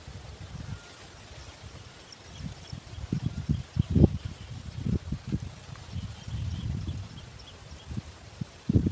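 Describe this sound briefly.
Wind buffeting the microphone in irregular low gusts.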